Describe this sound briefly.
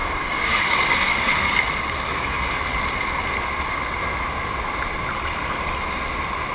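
Steady rush of turbulent whitewater rapids around a kayak, with a few short knocks and splashes.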